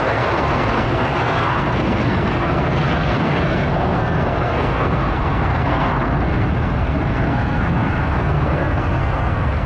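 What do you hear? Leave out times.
McDonnell Douglas MD-88's twin rear-mounted Pratt & Whitney JT8D turbofans at takeoff power: a loud, steady jet roar with a heavy low rumble through the takeoff roll and rotation.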